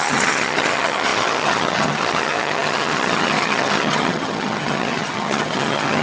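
Wind rushing over the microphone of a moving vehicle, a steady noise with road and engine sound beneath it.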